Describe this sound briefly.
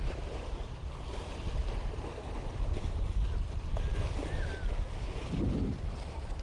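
Sea waves washing against a rock breakwater, with wind buffeting the microphone.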